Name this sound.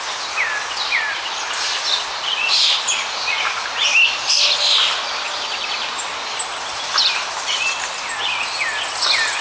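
birds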